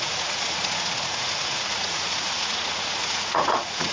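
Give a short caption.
Minced beef and tomato sauce sizzling steadily in a frying pan on a gas burner. A wooden spoon stirs and scrapes through it, with a few short clattering knocks against the pan.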